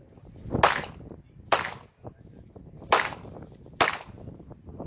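Four pistol shots fired in two pairs, each pair about a second apart, every shot followed by a short echo.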